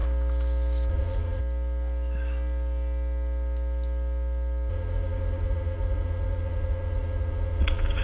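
Steady electrical mains hum, a low buzz with a stack of fainter steady overtones above it and a couple of tiny ticks.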